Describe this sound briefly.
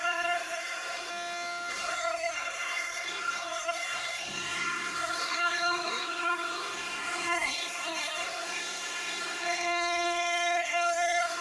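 Handheld electric router running at high speed with a steady high whine while its bit cuts into a white board.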